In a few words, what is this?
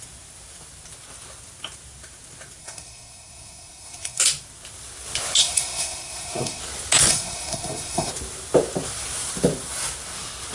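lighter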